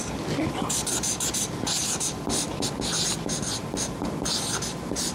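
Marker writing on a large paper pad: faint, short scratchy strokes, with light sharp ticks as the tip touches down and lifts off.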